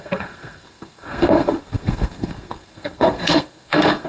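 Aluminium frame and gantry of a laser engraver being handled and shifted on a wooden table: a few separate knocks and clatters of metal parts against each other and the tabletop.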